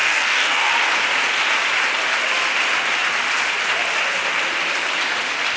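Audience applauding in a hall: steady, dense clapping that slowly dies down.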